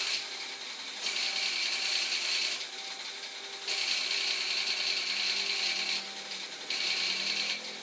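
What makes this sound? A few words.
foam sprayer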